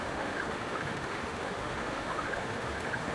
Soundscapes > Nature
Rain falling combined with water running on the ground, steady outdoor ambience.
ambience, outdoor, rain, running, storm, water, weather, wet